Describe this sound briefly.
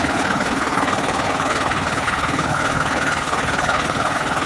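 Super Kama 14 HP single-cylinder diesel engine running just after start-up.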